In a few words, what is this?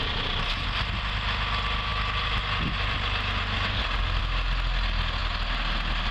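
bus engine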